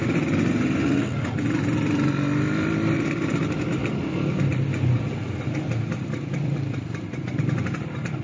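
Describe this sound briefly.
1991 Kawasaki GTO 125's two-stroke engine under way on a ride. Its pitch climbs again and again as it accelerates through the gears and falls back at each shift.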